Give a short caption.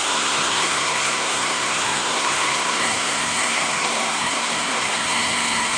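Drill press spinning a wire wheel brush.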